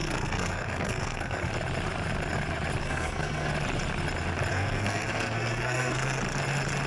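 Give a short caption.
Scooter engine running under way.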